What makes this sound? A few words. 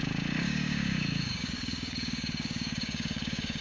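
dirt bike engine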